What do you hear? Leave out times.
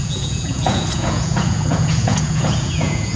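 Steady high-pitched drone of insects, with birds chirping in short repeated calls and a low steady rumble underneath.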